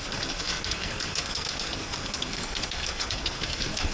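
Typing on a computer keyboard: a quick, uneven run of fairly quiet key clicks as a line of code is entered.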